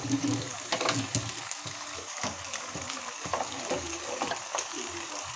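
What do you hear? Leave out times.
Macaroni with scrambled egg stir-frying in a steel pan, sizzling steadily, while a metal spoon stirs it and clicks and scrapes against the pan.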